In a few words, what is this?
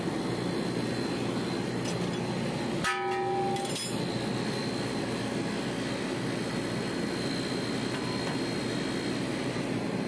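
machinery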